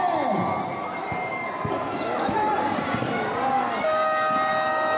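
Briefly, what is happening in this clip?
Live basketball play on a concrete court: the ball bouncing, sneakers squeaking and a crowd shouting.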